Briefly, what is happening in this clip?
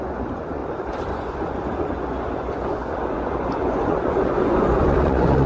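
Steady street traffic going by on a busy road.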